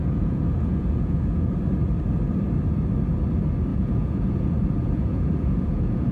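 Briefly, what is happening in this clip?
Steady low rumble of a jet airliner in flight, heard inside the cabin, with a faint steady engine whine above it.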